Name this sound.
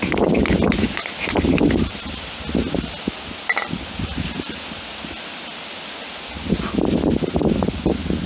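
fire roll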